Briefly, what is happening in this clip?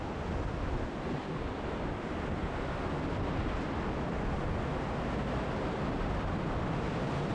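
Steady rush of churning whitewater in a river rapids ride channel, heard from aboard the raft, with wind buffeting the microphone.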